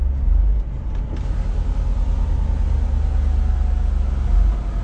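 Scania S500 truck's engine and drivetrain running at low speed, heard from inside the cab as a steady deep hum.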